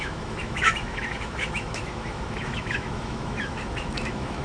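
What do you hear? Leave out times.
A flock of young ducks calling on and off with short, high-pitched calls.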